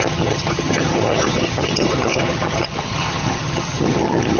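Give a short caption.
Close-miked chewing of a mouthful of natto rice, with many small irregular mouth clicks and crunches.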